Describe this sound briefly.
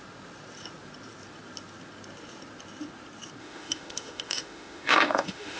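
Scattered metallic clicks and clinks of parts and tools being handled while refitting the kick-start lever on an AM6 moped engine.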